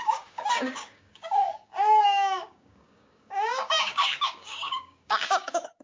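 A baby laughing hard in repeated high-pitched bursts of belly laughs and squeals, with a short pause a little past the middle; after a cut another baby laughs in quick bursts.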